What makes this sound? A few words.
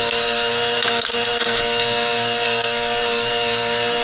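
power tool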